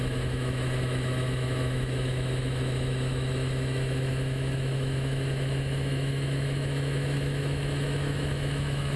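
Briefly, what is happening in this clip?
Motorcycle engine running at a steady cruising speed, heard from on board, with an unchanging low drone over the rush of wind.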